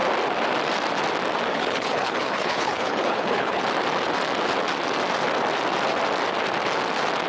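Steady loud rush of a fast toboggan descent: sled runners scraping over packed snow, mixed with wind buffeting the microphone. The noise dips briefly near the end.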